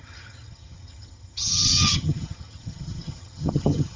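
Hybrid great grey owl × brown wood owl giving one harsh, hissing call of under a second, about one and a half seconds in. Low thumps follow near the end.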